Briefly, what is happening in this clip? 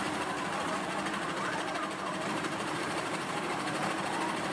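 Paintball cannon firing in a rapid, continuous stream, a loud, steady mechanical rattle of shots that does not let up.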